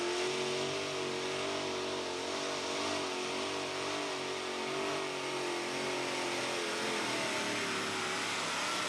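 Modified pulling tractor with several supercharged automotive engines running at full throttle while it drags a weight sled: a loud, steady engine drone that climbs in pitch right at the start, then holds, sagging a little near the end.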